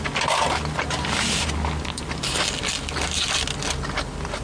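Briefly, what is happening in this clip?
Close-miked chewing and biting of a nori-wrapped sushi burrito with crunchy vegetables such as bean sprouts: wet mouth clicks and crunches, with a few louder bites. A steady low hum runs underneath.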